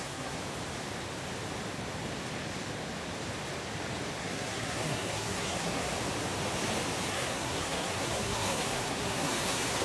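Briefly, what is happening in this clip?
Rough sea surf and wind: a steady rush of breaking-wave noise that swells a little now and then.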